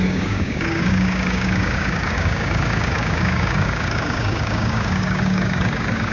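Vintage Zetor tractor's diesel engine running at a low, steady speed as the tractor drives slowly past.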